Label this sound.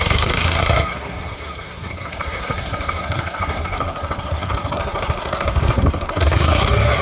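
tractor engine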